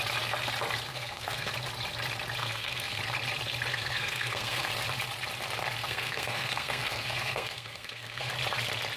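Whole fish frying in hot oil in a wok: steady sizzling with dense crackling and spitting as the fish is turned over. The sizzle eases briefly about seven and a half seconds in.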